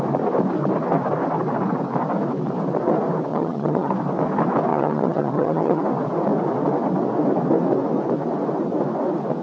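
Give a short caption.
Loud, steady rumble and crackle of an Atlas-Centaur rocket's propellant fireball burning after its explosion at launch, with no single distinct bang.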